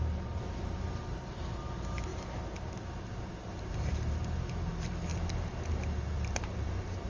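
Steady low rumble of running machinery, with a few faint clicks over it.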